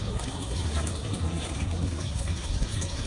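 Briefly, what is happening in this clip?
Steady trickle of running water, with a low hum underneath.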